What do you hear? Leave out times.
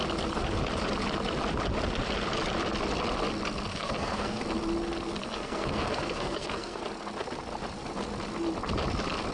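Mountain bike ridden along a wet trail: tyres rolling over the ground with a constant clatter of small knocks and rattles from the bike, and wind buffeting the microphone.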